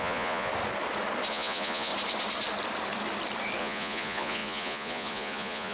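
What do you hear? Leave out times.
Steady, faint rush of flowing river water.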